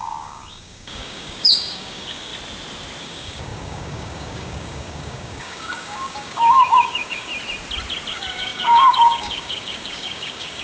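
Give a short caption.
Birdsong.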